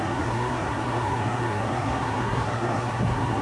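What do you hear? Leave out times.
Train engine running at the station.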